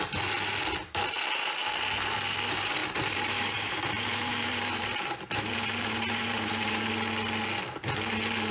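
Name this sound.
blender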